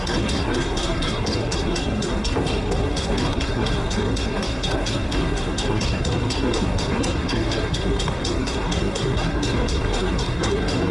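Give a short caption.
Freight train of CSX coal hopper cars rolling steadily past, a continuous rumble and rattle of steel wheels on the rails.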